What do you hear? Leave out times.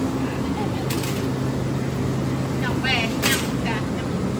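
Supermarket background: a steady low hum from the store's equipment, with scattered voices and a few sharp clicks and clatters.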